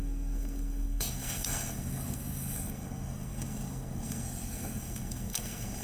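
Electric trolling motor of a bass boat humming steadily. Its pitch changes about a second in, and there are two brief sharp clicks.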